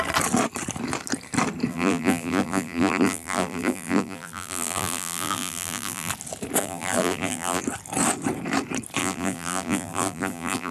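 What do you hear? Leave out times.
Close-miked crunching and chewing of a Korean corn dog coated in diced fried potato: several loud crunchy bites spread through, with steady chewing crunches between them.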